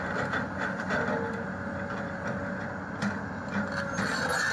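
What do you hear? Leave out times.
Komatsu PC200 crawler excavator's diesel engine running steadily under work.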